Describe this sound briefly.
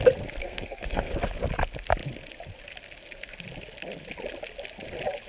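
Muffled underwater water noise: gurgling and bubbling with scattered clicks and knocks.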